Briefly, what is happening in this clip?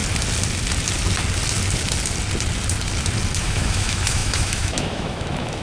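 Cherry tomatoes sizzling in a small camping pot over a wood campfire, with the burning wood crackling and popping, over a low rumble.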